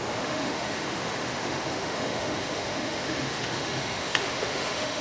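Chicken masala sizzling steadily in a pot on the gas flame, an even hiss, with a light tick about four seconds in.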